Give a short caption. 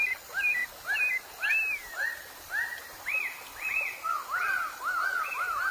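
Birds calling.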